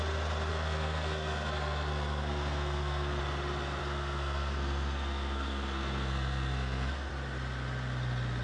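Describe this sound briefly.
Manitou MT932 telehandler's diesel engine running while the boom is worked.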